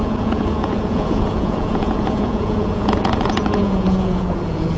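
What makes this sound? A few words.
vehicle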